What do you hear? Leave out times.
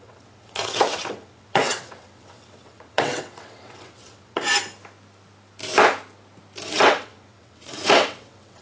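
Kitchen knife chopping an onion on a plastic chopping board.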